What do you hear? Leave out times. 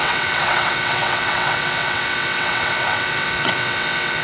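A steady electrical hum.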